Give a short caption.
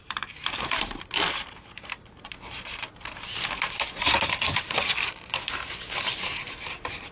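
Cardboard box and thin clear plastic tray being handled and opened.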